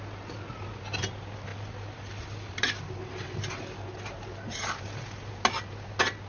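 Metal spatula scraping and clinking against a large stainless steel wok while stir-frying noodles and vegetables, about one sharp scrape a second, over a steady low hum.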